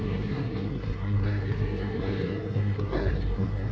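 A boat's engine running steadily with a constant low hum, under a haze of water and wind noise.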